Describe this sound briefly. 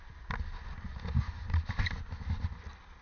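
Snowboard sliding over snow.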